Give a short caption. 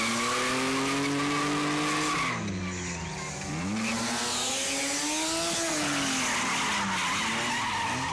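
BMW E30 drift car's engine revving up and down over and over as it slides through the corners.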